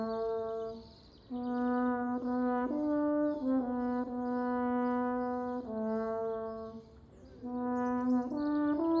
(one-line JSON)
{"title": "Cottastraße, Berlin, Germany - Horn concert for the residential home; player in the garden, residents on their balconies.", "date": "2020-04-10 16:46:00", "description": "Horn concert for those living in this residential home and their carers. The weather was beautiful. The player played from the front garden and the residents came onto their balconies to listen. I guess this would have happened inside but for the Covid-19 restrictions. But it meant those passing in the street could appreciate it too.", "latitude": "52.57", "longitude": "13.39", "altitude": "43", "timezone": "Europe/Berlin"}